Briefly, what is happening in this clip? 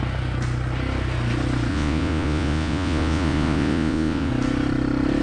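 Motorcycle engine running under way, its pitch climbing and dropping back several times as it revs.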